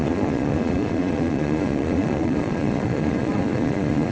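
Boeing 757 jet engines and airflow heard inside the passenger cabin: a steady, even rush of noise with a low hum underneath.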